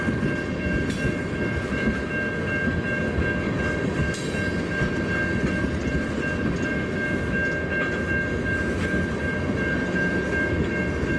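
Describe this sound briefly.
Freight train of tank cars rolling past, a steady loud rumble of wheels on rail, with a steady high ringing tone over it.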